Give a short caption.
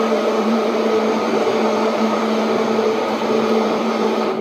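Seibu 2000 series electric train running, heard from on board: a steady hum with a few higher tones over a rumbling wash of noise.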